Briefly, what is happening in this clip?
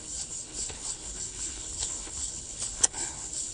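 A steady, high-pitched chorus of insects, finely pulsing. Several knocks and thumps cut across it.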